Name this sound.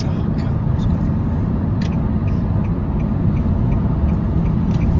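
car interior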